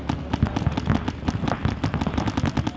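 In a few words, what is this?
paintball marker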